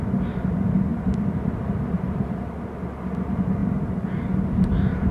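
Steady low outdoor rumble, with a few faint high chirps in the last couple of seconds.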